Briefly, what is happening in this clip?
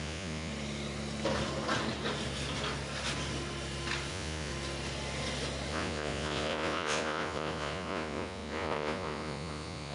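Tracked hydraulic excavator's diesel engine running steadily while its grapple claw works a pile of brick and timber demolition debris. Irregular clanks and knocks of bricks and wood being moved sound over the engine hum.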